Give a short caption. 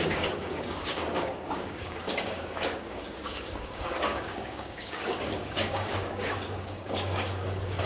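Footsteps splashing and crunching through shallow water, mud and loose rock on a mine tunnel floor, irregular steps with small splashes and drips.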